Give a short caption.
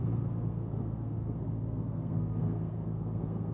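BMW R nineT's air/oil-cooled boxer twin running at a steady cruising speed.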